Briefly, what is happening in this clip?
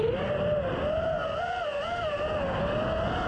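Onboard audio of a freestyle FPV quadcopter's brushless motors (Rotor Riot Hypetrain 2306 2450kv) spinning its propellers. The motor whine runs continuously, its pitch rising and falling again and again as the throttle changes through the flight.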